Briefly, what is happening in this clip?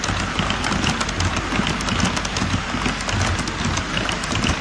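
HO-scale model trains running on KATO Unitrack over a truss bridge. Container wagons roll past with a steady hiss.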